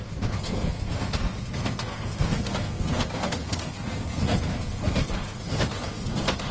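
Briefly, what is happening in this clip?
Tractor engine running steadily as it pulls a Claas small square baler, with the baler's mechanism clattering and knocking as it picks up straw and presses it into bales.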